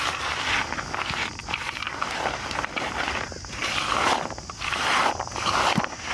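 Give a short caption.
Raw peanuts coated in gram-flour and spice mix being tossed and rubbed by hand in a large metal plate.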